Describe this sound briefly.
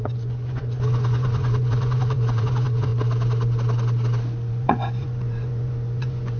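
Jikko VG10 Damascus santoku knife cutting cucumber on a wooden cutting board: a quick run of sharp taps and slicing strokes, with a brief pause.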